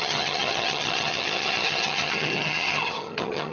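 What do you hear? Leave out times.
Skid-steer-mounted Halverson HWP 150 firewood processor working logs.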